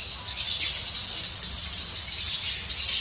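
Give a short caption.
Outdoor insect chorus.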